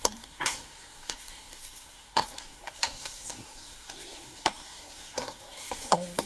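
A metal spatula scraping and knocking against a kadhai, a run of irregular sharp strokes as mashed taro (ghuiya) is stirred into a sizzling oil tempering of cumin, garlic, chilli and onion.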